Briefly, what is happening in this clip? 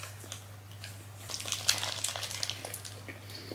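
Paper sandwich wrapper crinkling in bursts as it is handled, with chewing and bites of the sandwich between, over a steady low hum.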